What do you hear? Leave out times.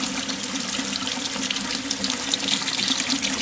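Water running into a surgical tray.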